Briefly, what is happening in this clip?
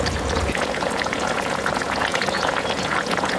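Pot of sour-soup pork trotters simmering: soft, steady bubbling with scattered small pops.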